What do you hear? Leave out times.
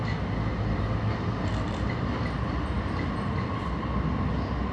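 Steady low rumble of trains running on the tracks below, heard at a distance from high above.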